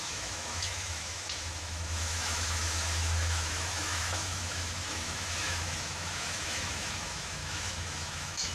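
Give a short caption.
Ground ripe nendran banana paste frying in ghee in a brass pan: a steady sizzle while it is roasted. A steel spoon stirs it, with scattered clicks and scrapes against the pan.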